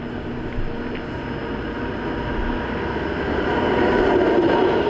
Sound effects > Vehicles
Tram00051623TramApproaching
Tram approaching the recording device. Recorded during the winter in an urban environment. Recorded at Tampere, Hervanta. The recording was done using the Rode VideoMic.